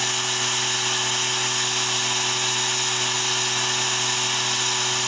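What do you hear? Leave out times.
Mini milling machine climb milling.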